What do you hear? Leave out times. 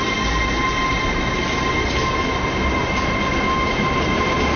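Hitachi Class 801 Azuma electric train pulling out of the station, its traction motors whining and rising in pitch as it accelerates, with steady high electrical whines over the rumble of the wheels. The train grows louder as the carriages roll past.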